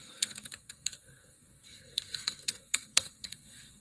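Typing: a string of quick, irregular taps and clicks, in two bursts, one early and one in the second half.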